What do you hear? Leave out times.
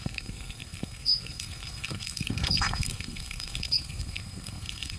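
Columbian ground squirrels at a ground-level camera: quick scratching, pattering and clicking as they feed and brush against it.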